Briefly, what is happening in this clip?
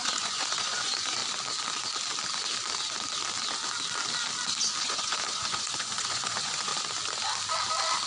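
Steady rain falling on garden foliage and a bamboo rail: a dense, even patter of countless small drop impacts.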